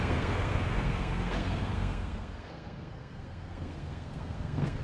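A motor vehicle's engine running as a steady low drone, which fades about halfway through and builds again.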